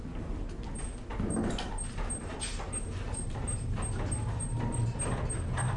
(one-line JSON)
{"title": "Volkstheater Flintsbach, backstage works", "description": "before the beginning of the performance, scenery works, calls etc. Opening night of the drama \"der juengste tag\". 200 year old wooden theatre, old technical devices. recorded june 6, 2008. - project: \"hasenbrot - a private sound diary\"", "latitude": "47.72", "longitude": "12.13", "altitude": "472", "timezone": "GMT+1"}